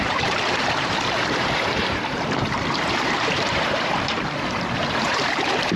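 Water splashing as a hooked sturgeon thrashes at the surface alongside a boat, with a few sharper splashes in the second half, over steady wind noise on the microphone.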